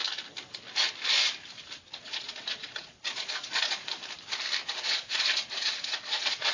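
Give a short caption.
Wire-mesh sieve being shaken and tapped over a bowl to sift flour.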